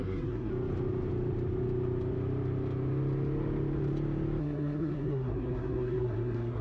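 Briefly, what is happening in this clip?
Side-by-side UTV engine running and revving, its pitch rising and falling again and again.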